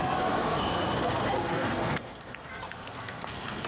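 Indoor badminton hall between rallies: a din of people's voices with short sneaker squeaks and light taps on the court floor. The din drops suddenly a little past halfway, leaving scattered squeaks and ticks.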